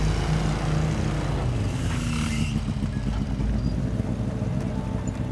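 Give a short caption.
Several small motorcycles riding in and pulling up, their engines running with a pitch that rises and falls.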